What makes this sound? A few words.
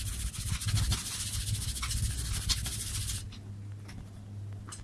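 paper rubbing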